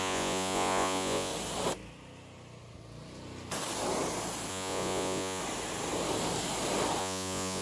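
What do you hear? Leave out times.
Pressure washer spray hitting a zero-turn mower to rinse off cleaning foam, a loud steady hiss over a low running hum.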